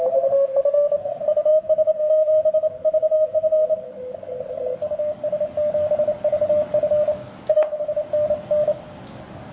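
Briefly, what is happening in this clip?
Morse code (CW) signals on the 17-metre amateur band through a shortwave transceiver's speaker: several stations keying tones at slightly different pitches, overlapping, over steady band hiss, with a few sharp clicks. With the radio in split, this is callers answering the DXpedition station.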